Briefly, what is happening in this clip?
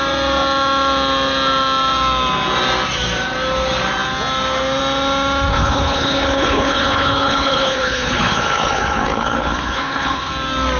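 Align T-Rex 700XN nitro RC helicopter in aerobatic flight: its glow engine and spinning rotor blades give a steady high-pitched whine.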